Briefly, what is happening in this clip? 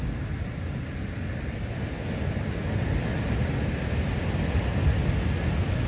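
Big ocean surf breaking on a lava-rock shoreline.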